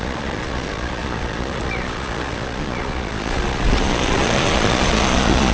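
Steady rushing noise of wind on the microphone over outdoor city ambience, growing louder with a low rumble over the last two seconds.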